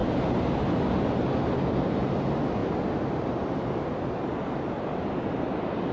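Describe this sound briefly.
Ocean surf on a sandy beach: the rushing noise of a breaking wave, slowly dying away as its wash spreads up the sand.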